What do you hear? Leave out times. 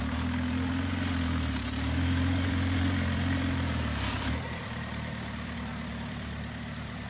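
Toyota Land Cruiser's 1.9 TDI four-cylinder turbodiesel pulling up a rock-crawling climb.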